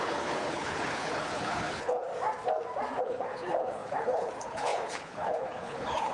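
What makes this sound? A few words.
dog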